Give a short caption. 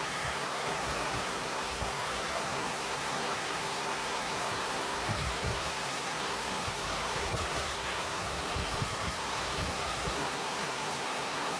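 Heavy tropical downpour.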